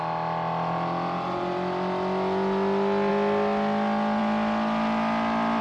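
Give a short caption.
Suzuki Hayabusa inline-four motorcycle engine in a Raptor R kit car, heard from the cockpit pulling hard under acceleration, its pitch climbing slowly.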